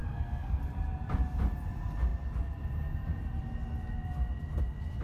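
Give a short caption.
Running noise heard from inside an E231-series electric train's motor car, with repeated clicks of the wheels over rail joints.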